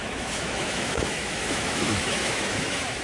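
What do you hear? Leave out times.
Sea waves washing on the shore, a steady rushing noise.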